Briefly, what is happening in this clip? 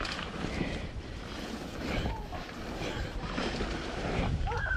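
Mountain bike ridden fast down a wet dirt trail: wind buffeting the microphone, with the rumble of knobbly tyres on wet dirt and gravel and scattered knocks as the bike hits bumps.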